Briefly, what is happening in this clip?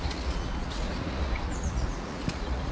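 Small birds chirping and twittering over a steady low rumble, with a few sharp clicks.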